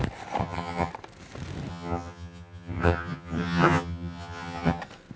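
Handling noise of small craft supplies: irregular rustling, scraping and light knocks as a paperclip, thread and crimp bead are handled over a table, with a louder cluster of rustles a little past the middle.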